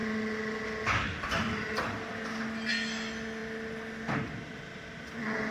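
QTJ4-18 hydraulic cement block machine running: a steady hum from its hydraulic pump unit, broken by sharp metal knocks as the machine's parts move. There is a short hiss about two and a half seconds in, and the hum stops briefly after a loud knock and comes back.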